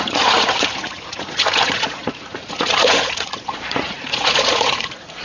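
Raw chicken pieces pushed by hand off a metal plate into a pot of water, splashing and sloshing in repeated bursts as the chicken is washed.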